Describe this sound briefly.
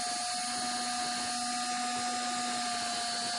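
Oscillating multi-tool with a round grit-edged blade cutting into a red brick.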